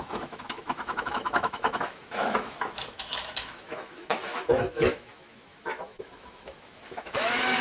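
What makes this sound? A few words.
cordless drill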